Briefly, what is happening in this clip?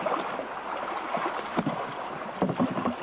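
Rain and splashing water, with irregular knocks and clatter throughout.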